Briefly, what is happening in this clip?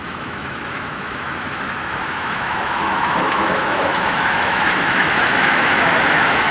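A pack of road-racing bicycles approaching and passing close by.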